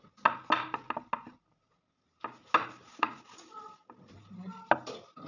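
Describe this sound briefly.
Kitchen knife cutting the crusts off slices of white bread, the blade knocking on a wooden chopping board. It comes in short runs of quick strokes with pauses between.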